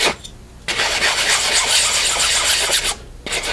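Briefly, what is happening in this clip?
Ultrafine sanding sponge rubbed by hand over a 3D-printed rangefinder housing part: a scratchy rasp in long back-and-forth runs with brief pauses, breaking into quick short strokes in places.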